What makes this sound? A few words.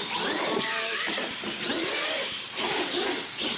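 RC truck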